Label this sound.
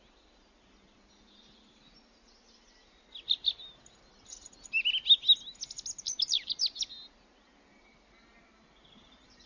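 songbird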